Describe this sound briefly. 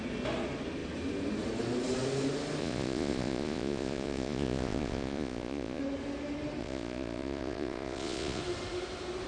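Moscow Metro 81-717/714 train pulling out of the station.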